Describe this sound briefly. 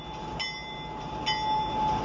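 Ex-Burlington Northern GE U30C diesel-electric locomotive.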